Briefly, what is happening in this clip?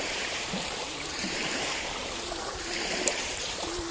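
Small river waves lapping at a sandy bank, with wind on the microphone and a faint broken hum.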